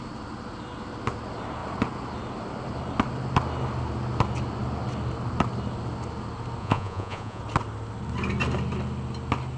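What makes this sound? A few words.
basketball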